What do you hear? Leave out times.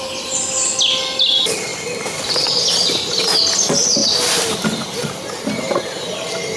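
Woodland birds singing, several short phrases throughout.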